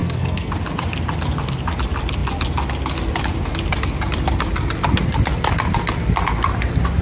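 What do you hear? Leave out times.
A horse's hooves clip-clopping on asphalt as it walks past.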